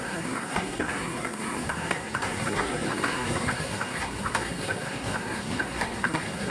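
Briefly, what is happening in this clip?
Sheet-fed offset printing press running: a steady mechanical din with a fast, even clacking from its moving parts.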